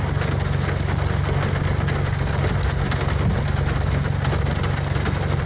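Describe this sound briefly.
Heavy rainstorm: steady hiss of downpour with a deep rumble of gusting wind.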